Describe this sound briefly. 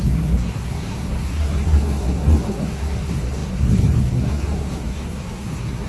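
Rolling thunder, a low rumble that swells and fades several times, over a faint hiss of rain.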